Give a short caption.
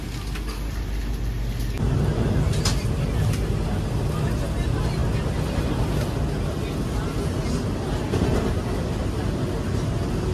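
Steady low rumble of a Vande Bharat Express electric train running, heard from inside the coach.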